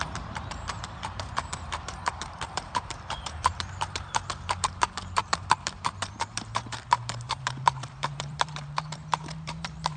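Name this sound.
horse hooves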